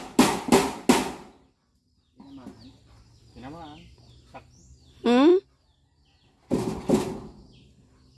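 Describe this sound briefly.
Hammer driving nails into corrugated metal roofing sheets, fastening them down so the wind can't lift them.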